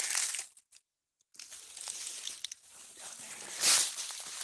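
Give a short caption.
Footsteps crunching and rustling through dry fallen leaves.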